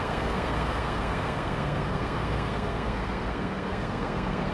Sec., Dongmen Rd., East Dist., Tainan City - Train traveling through
Next to the railway, Traffic sound, Train traveling through
Zoom H2n MS+XY